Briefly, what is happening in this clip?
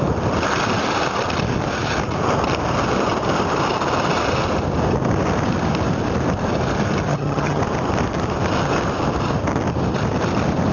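Wind rushing over the microphone during a downhill ski run, mixed with skis scraping and hissing over hard-packed snow. The steady rush swells and eases a little as speed changes.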